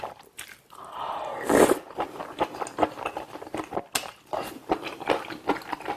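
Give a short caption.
Close-miked wet chewing of soft tofu stew, rapid smacking mouth sounds.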